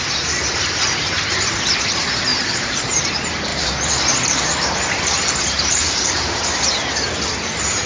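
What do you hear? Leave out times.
A large flock of common starlings calling all at once, a constant din of many overlapping whistles, chirps and rattles. This is the noisy communal flocking of starlings gathering for autumn migration.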